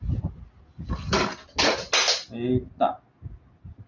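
Pen drawing on the paper of a sketchbook cover: three quick, scratchy strokes in a row, followed by a brief spoken sound.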